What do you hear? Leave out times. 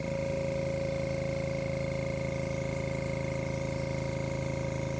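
Compressor-fed airbrush blowing air across wet acrylic paint with a steady hiss.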